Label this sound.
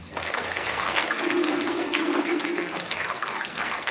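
applause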